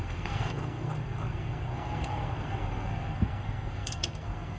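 Steady low rumble with a few light clicks, a pair of them about four seconds in, and one soft knock about three and a half seconds in.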